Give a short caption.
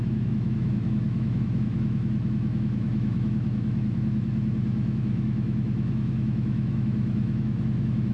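A 2012 Yamaha R1's crossplane inline-four engine idling steadily while it is warmed up so the oil gets hot and thin before an oil change.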